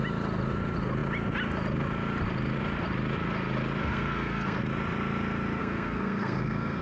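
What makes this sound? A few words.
dog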